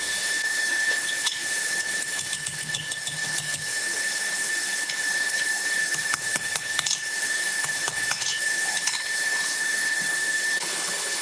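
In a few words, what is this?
hammer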